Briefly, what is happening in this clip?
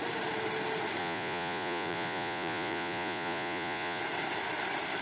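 Fountain water jets spraying and falling back into a pool, a steady rushing splash.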